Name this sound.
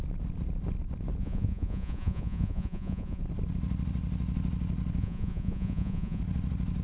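vehicle engine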